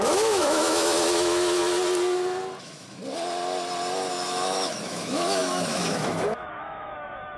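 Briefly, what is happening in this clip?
Toyota Hilux rally truck engine revving hard and changing pitch as it races along a dirt track, in several edited takes.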